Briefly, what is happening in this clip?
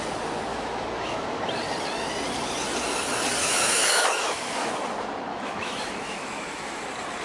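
FTX Vantage 1:10 brushless RC buggy's 540-size brushless motor whining as it drives, the high whine climbing and falling in pitch with the throttle.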